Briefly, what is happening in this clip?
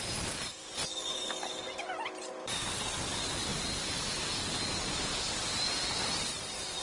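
Woodworking power machines cutting hardwood: several stretches of loud, steady cutting noise that start and stop abruptly.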